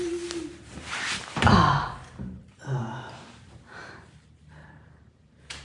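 A man sighing and groaning wordlessly, with one loud breathy sigh that falls in pitch about one and a half seconds in, then softer sighs.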